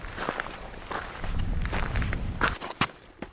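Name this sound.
footsteps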